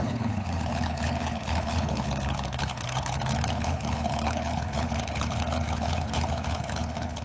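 An engine running steadily with a deep, even rumble. It starts abruptly with a loud peak at the very beginning and begins to fade near the end.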